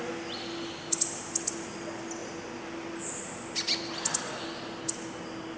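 A mixed flock of small tropical songbirds (tanagers, honeycreepers and bananaquits) gives short, sharp, high chip calls, singly and in quick clusters of two or three, with a few brief falling notes. A steady low hum runs underneath.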